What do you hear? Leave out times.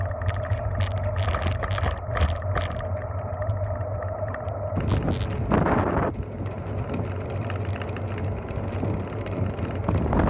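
Bicycle rolling along a paved road.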